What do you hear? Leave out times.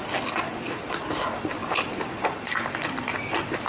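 Close-miked mouth sounds of eating: steady chewing full of crisp crunches and clicks, as raw green leaves are chewed along with rice and spicy stir-fried jumbo squid.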